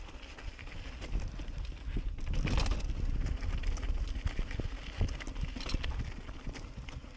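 Mountain bike riding down a stony mountain path: tyres crunching over stones with scattered knocks and rattles from the bike, over a steady low wind rumble on the microphone. It gets louder and rougher about two and a half seconds in.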